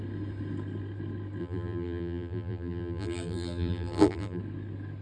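Aquarium protein skimmer running. Its pump hums steadily while it draws in air and churns the water into foam. There is a brief rustle of handling and a sharp knock about three and a half seconds in.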